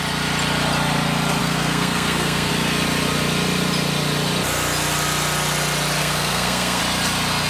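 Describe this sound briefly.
Exmark Metro 36 commercial walk-behind mower engine running steadily.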